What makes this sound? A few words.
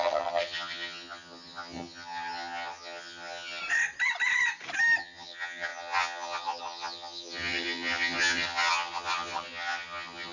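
chicken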